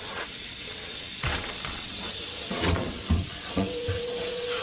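A steady, loud hiss, with a few soft knocks in the middle and a thin steady whine coming in about four seconds in.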